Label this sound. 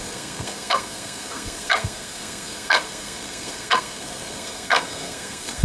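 clock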